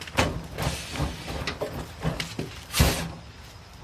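Scattered knocks and clicks of things being handled, with a loud knock about three seconds in and another at the end.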